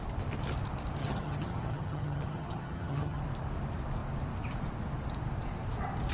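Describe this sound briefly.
A bicycle being brought up on grass.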